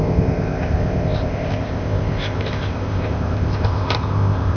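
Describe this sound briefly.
Steady low outdoor rumble picked up by a phone microphone, with a few faint clicks.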